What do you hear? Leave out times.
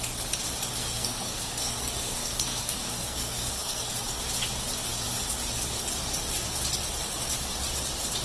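Steady rain falling on wet pavement: an even hiss full of tiny drop ticks, with a low steady hum underneath.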